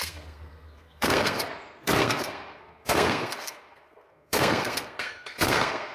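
Five gunshots from a shouldered long gun fired roughly a second apart, each with a long fading echo.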